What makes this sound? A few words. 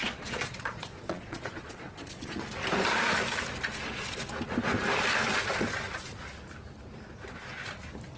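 water stream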